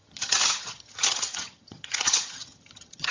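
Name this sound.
slime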